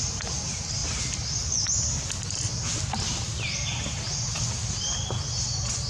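Outdoor ambience: small birds calling over and over with short high chirps, over a steady low rumble, with a few brief sharp ticks.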